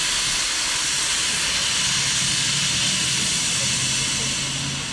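Steady loud hiss of steam venting from the front of the standing BR 01 Pacific steam locomotive 01 202, easing off in the last second. A faint low hum comes in about two seconds in.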